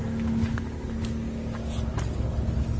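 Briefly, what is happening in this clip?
Clunks, knocks and clatter of tools and gear being handled and lifted out of a car's boot and cabin, over a steady low mechanical hum.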